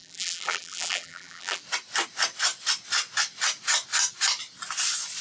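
Foam ink blending tool rubbed over a paper page edge to ink it: a few irregular strokes, then a quick even run of short brushing strokes, about four a second, for roughly three seconds.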